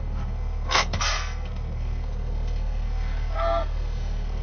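GMC 6000 cab-over truck engine running steadily, heard from inside the cab. About a second in there is a sharp clack followed by a short hiss, and near three-quarters of the way through a brief high tone.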